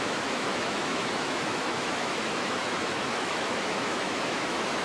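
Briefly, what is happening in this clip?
Fast-flowing, silt-laden mountain river rushing over boulders: a loud, steady, unbroken wash of water noise.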